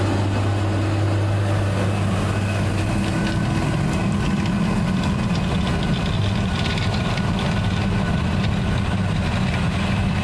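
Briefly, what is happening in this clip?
Diesel engines of Claas tractors running steadily under load as they pull Lemken ploughs and cultivation implements through the soil.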